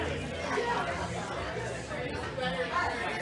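Indistinct chatter of many people talking at once in a crowded bar.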